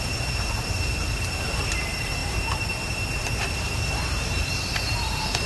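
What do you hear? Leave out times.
Steady high-pitched insect drone, one unbroken tone held throughout, over a low outdoor rumble, with scattered faint short chirps and clicks.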